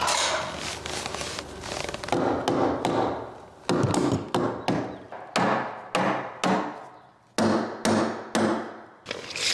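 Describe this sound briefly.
Carpentry handling noise: a wooden stud being knocked and tapped into place in a window frame, with many irregular sharp knocks and thuds and scraping of lumber in between.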